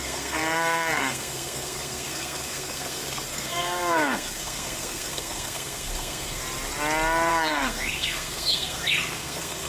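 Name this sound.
cow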